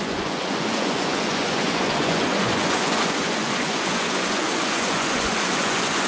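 Shallow, rocky mountain stream running through a riffle right at hand: a steady rush of water.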